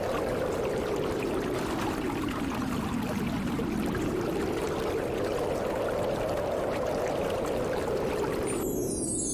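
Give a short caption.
Steady rushing noise like a flowing stream.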